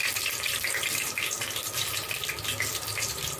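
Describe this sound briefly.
Bay leaves sizzling in hot cooking oil in an aluminium pot, a steady hiss with many small crackles and spits.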